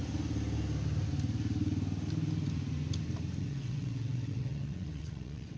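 An engine running with a low, steady rumble that swells about one and a half seconds in and eases off, like a motorcycle ticking over or moving slowly nearby.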